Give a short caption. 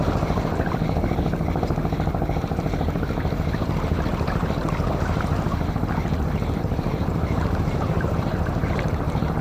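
Boat engine running steadily: a low, even drone with a noisy wash above it.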